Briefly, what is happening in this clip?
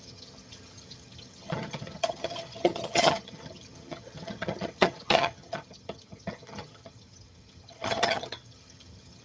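Hot dogs deep-frying in a pot of oil: a steady crackling sizzle that sounds like applause, over a steady low hum.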